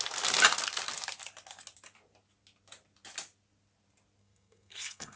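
A thin clear plastic bag crinkling as plastic model-kit sprues are handled in it. The crinkling fades out about one and a half seconds in, and a few light clicks of the plastic sprues follow.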